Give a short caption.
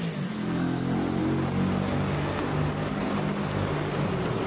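Steady rain falling on a wet street, with a car alarm sounding a rapid repeating warble that changes its pattern several times.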